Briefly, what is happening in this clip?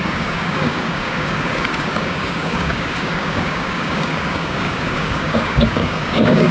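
Rubber V-belt being worked by hand over the plastic fan blades of an excavator's engine, which is not running.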